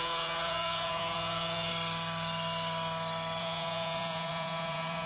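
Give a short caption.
Mosquito-fogging truck passing while it sprays, its sprayer motor and blower giving a steady multi-tone drone.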